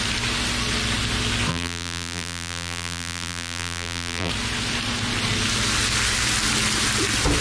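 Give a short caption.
Chunks of beef sizzling steadily as they sear on a hot flat-top griddle, over a steady low hum, with a few light knocks along the way.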